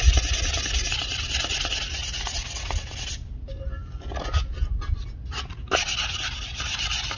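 Hand sanding the edge of a metal differential cover: fast back-and-forth strokes of sandpaper scrubbing rust and road grime off the gasket flange. The rubbing drops to a few faint scrapes for a couple of seconds midway, then resumes.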